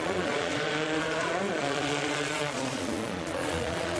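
Racing motorcycle engine at high revs as the bike rides past, its pitch rising briefly and then dropping as it goes by.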